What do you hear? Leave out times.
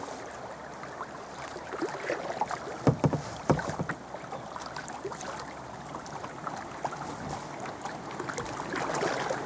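Fast, choppy river water rushing and splashing around a kayak, with scattered sharp splashes and knocks.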